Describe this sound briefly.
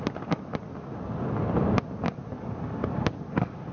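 Aerial fireworks exploding in quick succession.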